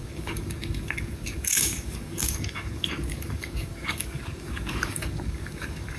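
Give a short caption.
A cat chewing a small crunchy treat: faint wet crunching and clicking.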